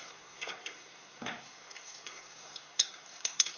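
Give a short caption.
Small plastic model-car parts clicking and tapping as gloved fingers press seats into the interior tub: faint, irregular ticks.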